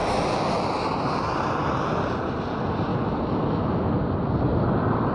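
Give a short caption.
Stratos II+ hybrid rocket motor firing at liftoff and climb-out: a loud, continuous rushing noise.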